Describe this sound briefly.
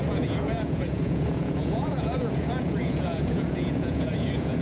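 A-4 Skyhawk jet making a loud pass.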